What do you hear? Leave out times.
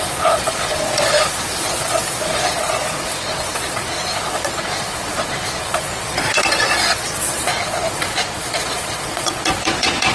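A metal spoon stirring a cornstarch slurry into boiling beef-broth gravy in a skillet, over a soft bubbling sizzle.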